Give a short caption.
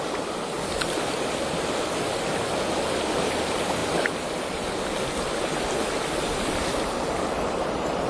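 Shallow mountain stream rushing and babbling steadily over stones, heard close to the water's surface. A few brief knocks sound over it.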